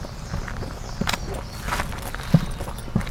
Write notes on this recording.
walk in the opposite direction